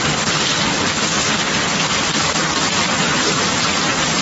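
Steady rain falling, faint, with a few slightly louder drops now and then.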